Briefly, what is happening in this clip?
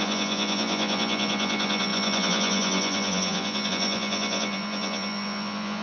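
Metal lathe taking a facing cut across a spinning metal disc: the cutting tool rattles rapidly against the metal with steady high ringing tones over the machine's low hum.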